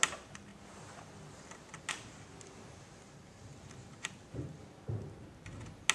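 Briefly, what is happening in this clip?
Scalpel blade slicing a potato core into thin discs.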